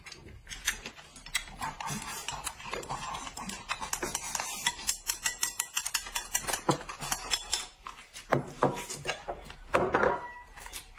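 Chopsticks clicking and scraping against small porcelain bowls in quick, irregular strokes while two people eat, with mouth noises of eating.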